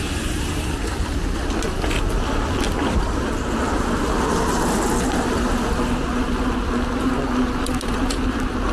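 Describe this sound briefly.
Street and traffic noise heard from a moving bicycle.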